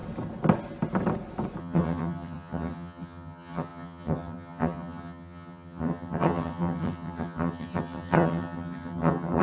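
Live ringside sound of a bare-torso grappling bout: scattered sharp slaps and thuds from palm strikes, kicks and feet on the canvas, coming at irregular moments through the whole stretch.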